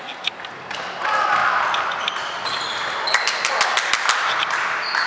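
Game sounds of a tchoukball match: voices calling, short high squeaks like court shoes on the floor, and a quick run of about ten sharp clicks about three seconds in.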